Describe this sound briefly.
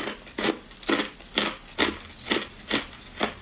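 Hard clear ice being bitten and chewed.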